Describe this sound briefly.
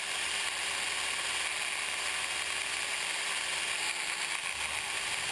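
RC helicopter heard from a camera mounted on board.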